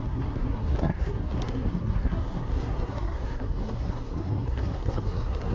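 Mountain bike rolling down a rough dirt trail: a steady rumble of tyres on dirt and wind on the microphone, with frequent small knocks and rattles from the bike over bumps.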